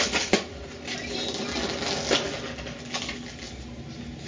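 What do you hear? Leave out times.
A few sharp clicks and knocks at uneven gaps over quiet outdoor background.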